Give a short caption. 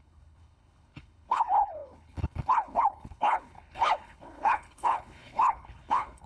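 Dogs barking.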